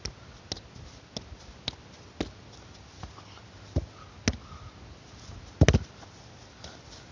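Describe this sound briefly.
Soccer ball being juggled off bare feet and head.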